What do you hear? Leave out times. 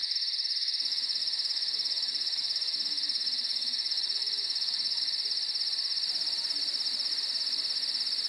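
Steady, high-pitched chorus of night insects trilling.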